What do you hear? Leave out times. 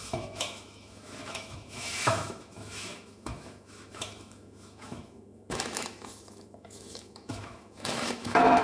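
Hands kneading maida dough in a large stainless steel plate: irregular knocks and rattles of the steel plate as the dough is pressed and turned.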